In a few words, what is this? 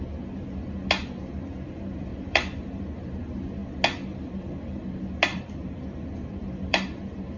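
metronome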